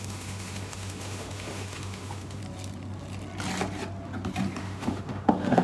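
Clear plastic wrapping crinkling as it is handled and pulled off a humidifier part, in irregular bursts that pick up after about three and a half seconds, over a faint steady low hum.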